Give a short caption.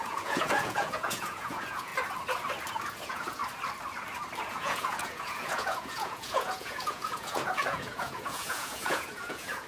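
A large flock of Ross 308 broiler chickens, at market size of about six weeks old, clucking and chattering continuously in many overlapping voices.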